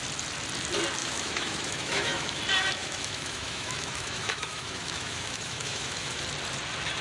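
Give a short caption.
Steady hiss at a street cooking stall, the kind a gas burner under a pot of boiling corn and passing traffic make together, with brief snatches of voices.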